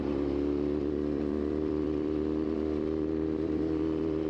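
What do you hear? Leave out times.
Honda CBR600RR's inline-four engine running while the bike is ridden, its pitch rising and falling slowly with the throttle.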